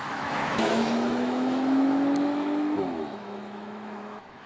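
Porsche Panamera driving past under acceleration: the engine note climbs steadily, drops with an upshift about three seconds in, then runs on at a lower pitch until it cuts off near the end, with a swell of tyre and wind noise as it passes.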